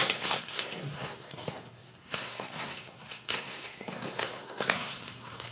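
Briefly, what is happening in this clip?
Clear plastic stretch wrap crinkling and crackling in fits and starts as it is peeled off a cardboard parcel, with a few sharper snaps along the way.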